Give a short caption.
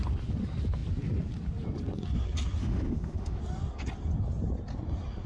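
Wind rumbling on the microphone while walking on a timber bridge footway, with scattered knocks of footsteps and handling.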